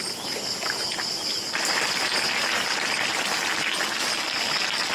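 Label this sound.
cricket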